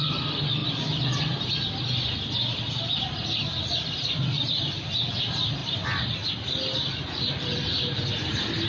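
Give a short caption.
Many birds chirping in the trees, a dense steady chatter.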